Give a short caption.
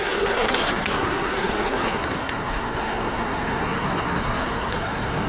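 A 250 W rear-hub-motor electric bike pulling away under throttle start.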